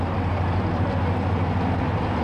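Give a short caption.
An engine idling, a steady low hum.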